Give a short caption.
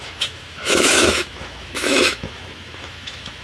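Slurping pho rice noodles.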